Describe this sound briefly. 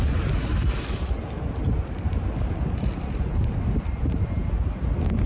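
Wind buffeting the microphone: an uneven, gusty low rumble.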